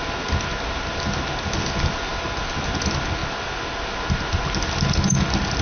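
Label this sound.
keyboard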